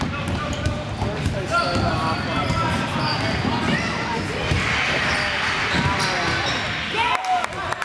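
A basketball bouncing on a hardwood gym floor during play, with sneakers squeaking on the court and players' and spectators' voices in the background.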